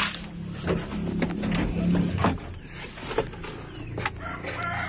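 Knocks and clunks of a truck's cab door and cab as someone climbs into the driver's seat, over a steady low hum.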